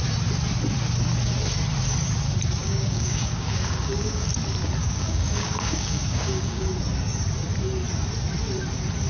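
A steady high-pitched insect drone over a low rumble. In the second half a string of faint, short low tones repeats, and two sharp clicks come near the middle.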